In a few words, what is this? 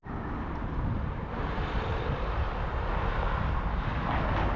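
traffic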